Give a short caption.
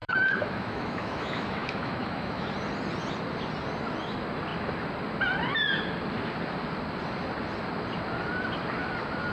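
Birds calling.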